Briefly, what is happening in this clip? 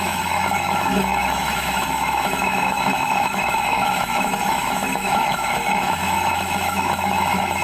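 Electric stainless-steel oil-draining spinner (2-litre centrifugal fryer-oil drainer) switched on and running at speed.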